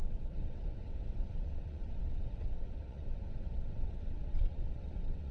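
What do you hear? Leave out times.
Low, uneven rumble of a car heard from inside its cabin.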